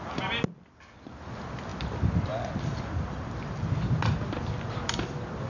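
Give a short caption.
Baseball field ambience with faint distant voices.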